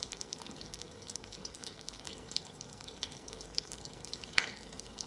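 Breaded mozzarella and pesto pocket deep-frying in an electric deep fat fryer: the hot oil sizzles steadily with many fine crackles, and one louder pop about four and a half seconds in.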